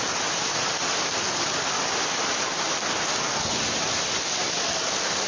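Heavy monsoon rain pouring down, a steady even hiss.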